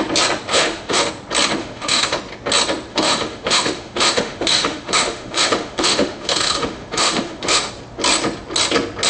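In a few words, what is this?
ratchet wrench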